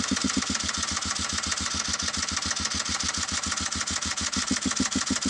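Electric starter cranking a cold KTM 300 XC-W two-stroke engine: a rapid, even chugging of compression strokes under a bright starter whine, with the engine not catching.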